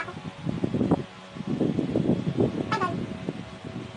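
Stifled giggling and laughter in quick irregular pulses, with one short high sound falling in pitch about three seconds in.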